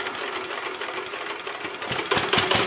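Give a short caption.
Single-cylinder diesel engine of a nasimon being hand-cranked.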